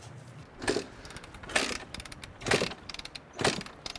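Honda CR125 two-stroke dirt bike being kick-started: four kicks about a second apart, the engine turning over without catching.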